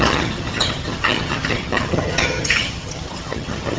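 Close-up mouth sounds of a person chewing steamed dumplings: an irregular run of short wet clicks and smacks.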